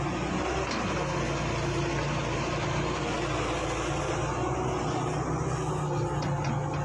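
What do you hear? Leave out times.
Diesel engine of a tracked excavator running steadily under load as it digs soil, with a few light knocks.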